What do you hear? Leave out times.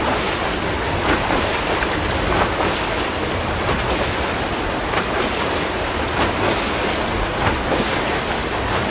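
Water rushing and churning out of the bottom of a turning Archimedes screw hydroelectric turbine. It is a steady roar with a few brief, sharper splashes.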